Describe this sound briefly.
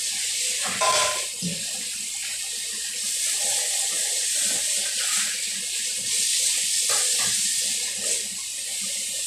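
Kitchen faucet running into a stainless steel sink while dishes are rinsed under it.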